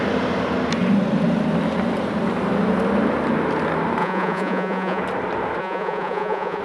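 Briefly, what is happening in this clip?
Rimac Nevera electric hypercar.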